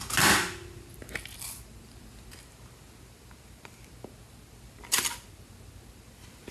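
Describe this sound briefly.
Hands handling small plastic makeup containers and crumbling makeup over a glass tray of slime: crisp clicks, taps and crackles in short clusters, separated by quiet gaps.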